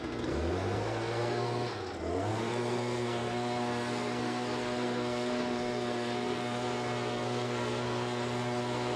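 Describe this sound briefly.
Handheld leaf blower running at high throttle, with a steady engine note.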